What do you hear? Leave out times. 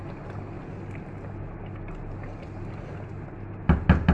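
Pot of mutton and spinach curry boiling hard with a steady bubbling, stirred with a wooden spatula.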